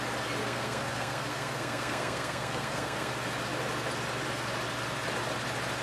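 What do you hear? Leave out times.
Steady mechanical hum and hiss of a Fanuc Robocut α-0iC wire EDM running with its dielectric pump and chiller on as its axes are jogged.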